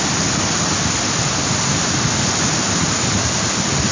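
The Ciliwung River in flood, its water rushing steadily past; the river is swollen and still rising.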